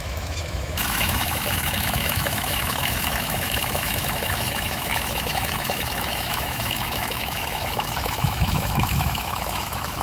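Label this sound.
water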